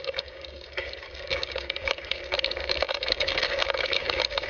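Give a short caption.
Hardtail mountain bike rolling fast down a rough dirt singletrack, heard through a handlebar-mounted camera: a loud, steady rumble of wind and tyres with constant rattling clicks from the bike.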